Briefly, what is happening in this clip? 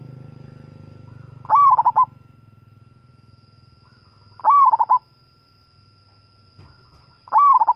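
Zebra dove (perkutut) cooing.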